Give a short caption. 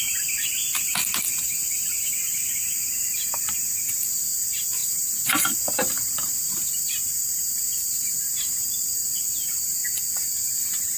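Steady high-pitched drone of insects such as crickets. Over it come scattered soft snaps and clicks of fresh oyster mushrooms being torn apart by hand.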